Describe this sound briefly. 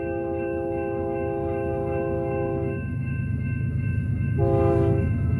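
Diesel locomotive horn of a BNSF ES44C4 sounding the grade-crossing signal as the train approaches: a long blast, a short one.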